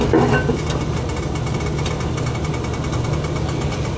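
A glass lid clinks once as it settles onto a cast iron skillet, then a steady low hum with faint light ticks follows while the covered pan simmers.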